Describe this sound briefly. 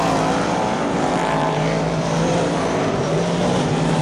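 Speedway race car engines running on a dirt oval, several at once, their pitch rising and falling continuously as the cars accelerate and back off through the corners.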